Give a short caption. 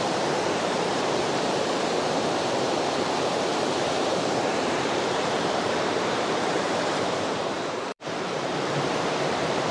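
East Lyn River rushing over rocks, a loud, steady roar of fast water.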